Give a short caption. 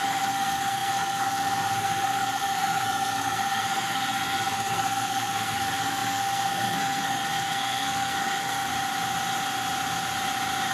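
Laser cutting machine running while it cuts a sheet.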